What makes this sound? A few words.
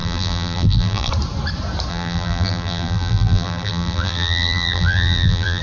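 monkey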